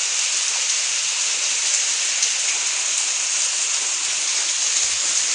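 Heavy rain falling steadily: a dense, even hiss without let-up.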